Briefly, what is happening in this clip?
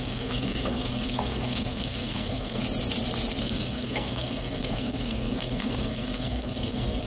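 Pork belly pieces and ginger strips sizzling in hot oil in a nonstick pan, with a wooden spatula stirring and now and then clicking against the pan.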